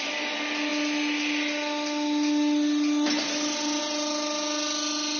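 Gas-cylinder homogenizer's electric drive running, a steady hum as it rotates a bundle of gas cylinders, with a brief knock about three seconds in.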